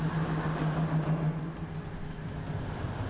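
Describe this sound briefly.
Classic cars driving past one after another, their engine notes and tyre noise swelling and fading as each one passes.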